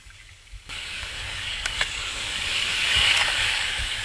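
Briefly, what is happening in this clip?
Wind rumbling on the microphone.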